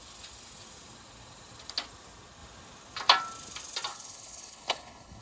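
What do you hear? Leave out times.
Scattered sharp clicks and knocks of hard objects being picked up and set down while rummaging through a dumpster's contents.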